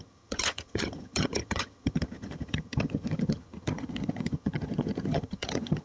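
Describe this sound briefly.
A hand screwdriver driving the small corner screws into a guitar pedal's back plate: irregular clicks, scrapes and taps of the bit, screws and plate being handled.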